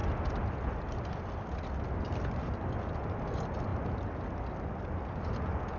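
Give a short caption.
Erupting volcanic vent.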